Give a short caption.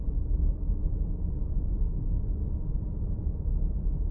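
Car interior road noise while driving at speed: a steady low rumble of tyres and engine, heard inside the cabin.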